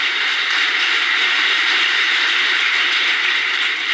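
A large audience applauding, a steady dense clapping with no pause.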